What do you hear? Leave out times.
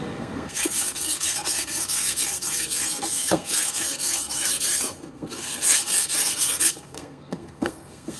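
Sandpaper rubbed along a pine wood strip in quick, light back-and-forth strokes, smoothing off raised wood fibres.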